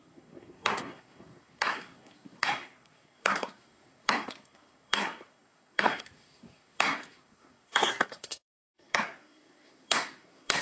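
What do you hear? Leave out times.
Hatchets chopping and splitting small logs.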